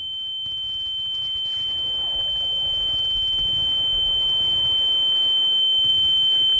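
A single steady high-pitched ringing tone that swells slowly louder, the film's ear-ringing effect for a soldier dazed by a nearby explosion.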